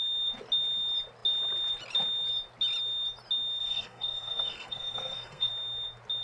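Smoke alarm beeping: one high, steady-pitched beep repeated about one and a half times a second.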